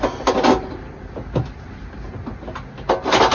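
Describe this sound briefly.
IKEA Maximera drawer-front fitting being released with a screwdriver.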